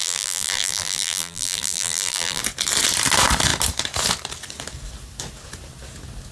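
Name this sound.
foil wrapper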